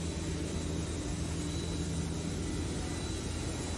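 Steady drone of woodworking factory machinery, with a low hum and a faint high whine.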